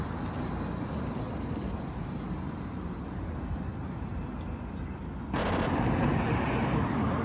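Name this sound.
tram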